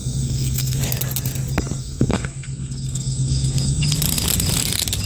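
Insects chirping with a steady, evenly pulsing high note. There are a few sharp clicks about one and a half seconds in and a burst of scratchy noise near four and a half seconds in.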